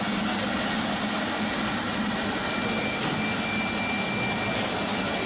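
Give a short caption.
Automatic carpet washing machine running: its motor-driven rotating disc brushes scrubbing wet carpet on the conveyor make a steady whirring hiss, with a thin high whine that comes and goes.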